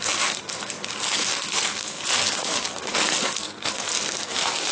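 Clear plastic garment packaging crinkling in irregular bursts as a packed dress set is handled.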